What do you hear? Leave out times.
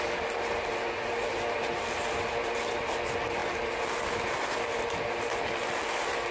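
Disposable dog pee pad rustling softly as it is unfolded by hand.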